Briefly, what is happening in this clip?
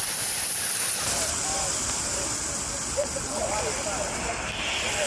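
Steady rushing spray of a dry-deck pavement fountain's water jets splashing onto the paving, with faint voices of people around.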